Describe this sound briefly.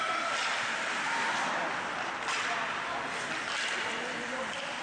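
Indistinct high-pitched voices calling out in an echoing ice rink, over a steady hiss of play on the ice, with occasional sharp knocks of hockey sticks and puck.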